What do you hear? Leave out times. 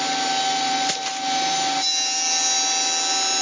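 Spindle moulder (wood shaper) running, its cutter head spinning with a steady whine while wooden workpieces held in a clamping jig are fed past it. Rasping cutting noise comes and goes in several passes, broken by a few sharp clicks.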